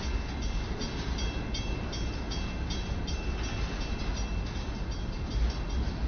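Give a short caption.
Freight train cars rolling past close by.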